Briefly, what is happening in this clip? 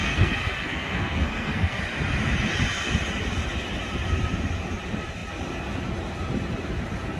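Jet airliner engines at taxi power, a steady rumble and hiss.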